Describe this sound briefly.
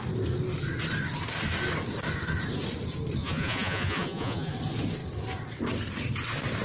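A hand crumbling a dry, gritty slab of grey sand: irregular crunching and crackling as grains break and trickle away.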